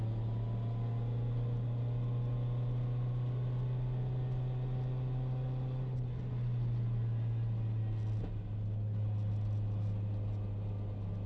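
Rally car engine heard from inside the cabin, running under light load with a steady droning note; the pitch steps down slightly about eight seconds in.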